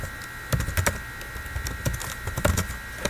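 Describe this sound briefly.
Computer keyboard typing: irregular runs of quiet key clicks, over a faint steady high-pitched whine.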